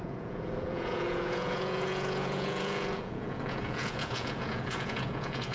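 Car engine and road noise heard from inside a moving car. About a second in, an engine revs up louder with a slightly rising pitch, then eases back about two seconds later.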